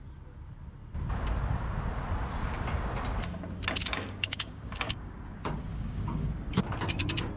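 Ratchet tie-down strap being worked to secure a load: short runs of sharp clicks from the ratchet buckle, a few around the middle and a quicker run near the end, over a steady low rumble.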